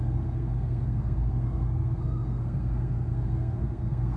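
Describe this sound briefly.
Steady low hum of room background noise, with no distinct event.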